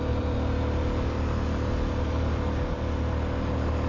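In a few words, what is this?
outboard motor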